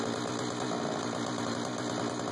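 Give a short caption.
Jonsered 2091 chainsaw, a 93 cc two-stroke, running steadily under load as it rips a pine cant lengthwise in a chainsaw mini mill with low-profile rip chain on a 20-inch bar.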